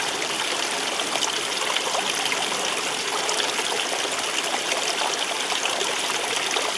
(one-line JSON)
{"date": "2006-09-16 16:30:00", "description": "Dagneux, Ruisseau / Creek Chemin des Irandes.", "latitude": "45.86", "longitude": "5.08", "altitude": "220", "timezone": "Europe/Paris"}